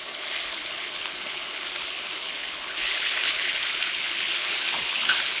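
Seasoned strip steaks sizzling as they are laid into hot clarified butter in a cast iron skillet. The sizzle starts sharply as the first steak goes in and grows louder about three seconds later as the second joins it, with a few faint clicks near the end.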